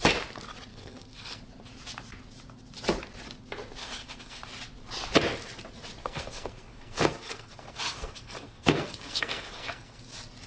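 Scored cement backerboard being snapped along its score line and handled: about five sharp knocks and cracks a second or two apart, with low scraping and crunching between them.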